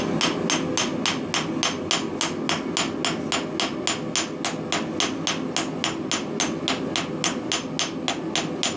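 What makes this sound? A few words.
hammer on anvil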